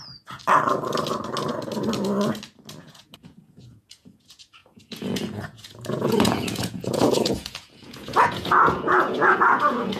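Cavalier King Charles spaniel growling in drawn-out bouts while playing with a motion-activated moving toy ball, with a quick run of short barks past the middle.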